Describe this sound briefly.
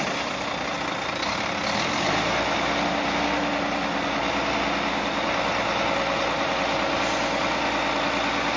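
Heavy three-axle truck's diesel engine running at low revs as the truck pulls out from under its raised body and moves slowly.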